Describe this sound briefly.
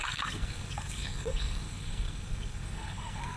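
Water sloshing and lapping against a small wooden boat over a steady low rumble, with scattered short bird calls.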